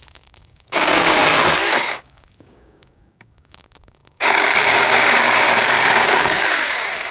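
Saker mini cordless electric chainsaw (20-volt lithium-ion) running and cutting through dead branches and roots. It goes in three runs: a short one about a second in, a longer one from about four seconds in that tails off, and another starting just before the end.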